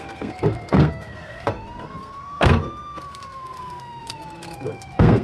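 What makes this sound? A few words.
siren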